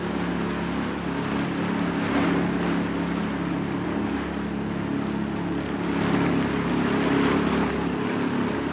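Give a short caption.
Small tour boat's engine running steadily at cruising pace, with water and wind noise over it.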